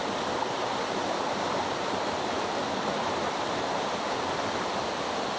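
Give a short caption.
Mountain stream rushing over boulders and small cascades: a steady rush of water.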